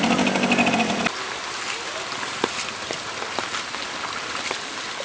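Heavy monsoon rain falling, an even hiss with scattered sharp drop ticks. For about the first second a steady low hum is heard, which cuts off suddenly.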